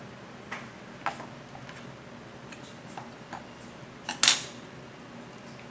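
Light clicks of wooden chopsticks picking at chicken in a paper takeaway box, then a louder clatter about four and a half seconds in as the chopsticks are set down on the table.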